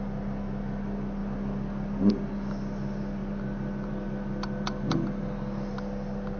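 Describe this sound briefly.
Steady low hum inside a Mitsubishi traction service elevator car.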